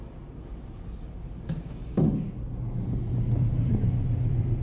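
Low, steady drone of a car ferry's engines and machinery, growing louder, with one heavy thump a little over two seconds in.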